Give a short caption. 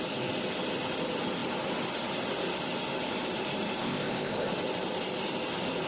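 Plastic injection moulding machine running: a loud, steady, even mechanical noise with a faint high whine, unchanged throughout.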